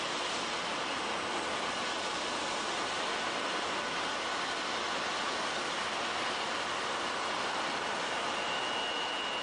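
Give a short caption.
Jet airliner engines.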